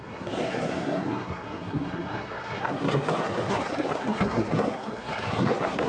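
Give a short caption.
Choppy open sea water splashing and sloshing in uneven swells, with wind buffeting the microphone.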